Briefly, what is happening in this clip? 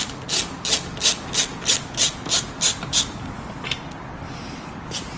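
A ratcheting driver backing out the T15 Torx screws that hold a C5 Corvette taillight.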